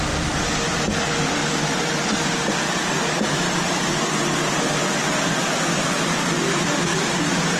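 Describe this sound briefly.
Steady whooshing, machine-like background noise, with a few light knocks scattered through it.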